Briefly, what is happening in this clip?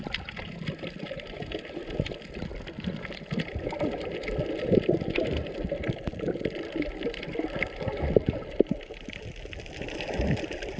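Underwater ambience: water bubbling and gurgling, with many small clicks throughout.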